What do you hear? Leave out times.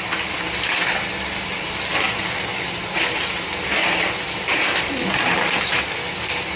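Soya chunks frying in masala in a metal karahi, sizzling, while a slotted metal turner stirs them, clicking and scraping against the pan.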